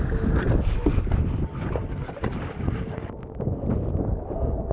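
Wind buffeting the microphone over the rush and splash of water along a Nordic Kayaks Nitro 600 surfski as it is paddled through choppy sea.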